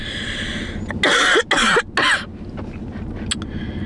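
A woman coughing. A breathy, rasping start is followed about a second in by two or three coughs in quick succession.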